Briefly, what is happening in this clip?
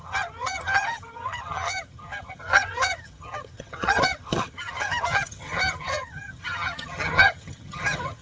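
Canada geese honking and clucking, many short calls overlapping.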